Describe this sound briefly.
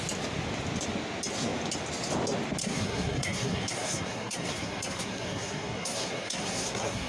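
Metal spoon knocking and scraping against a steel wok as crab pieces in sauce are stirred.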